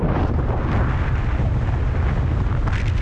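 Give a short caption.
Wind buffeting a helmet-camera microphone during a fast downhill mountain-bike descent, a steady heavy rumble.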